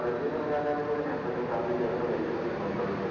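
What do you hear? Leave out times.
A vehicle engine running steadily with a droning, pitched hum in a large, echoing shed.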